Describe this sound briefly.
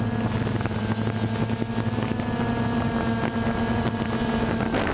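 Camera drone's propeller motors whirring.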